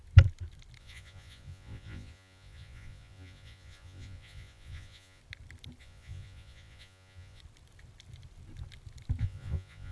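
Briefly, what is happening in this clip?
Underwater sound from a camera held below the surface: a low muffled rumble of moving water with faint scattered crackling.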